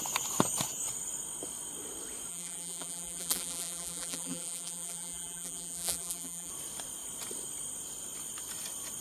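Steady high-pitched drone of insects in tropical forest undergrowth. A few short, sharp clicks sound over it: several in the first second, then single ones about three and a half and six seconds in.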